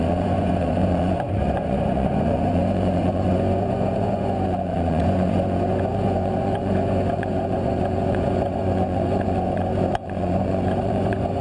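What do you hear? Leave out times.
Can-Am Outlander 650 XMR ATV's V-twin engine running steadily while riding a snowy trail.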